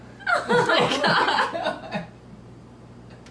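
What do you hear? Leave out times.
A person chuckling and laughing in three bouts.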